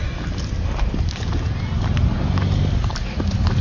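Footsteps of a person walking, heard as irregular short clicks, two or three a second, over a low steady rumble on a handheld phone's microphone.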